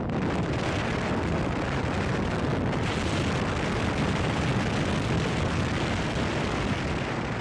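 Loud, steady rush of wind buffeting the microphone of a moving car, mixed with road and tyre noise from driving a dirt road.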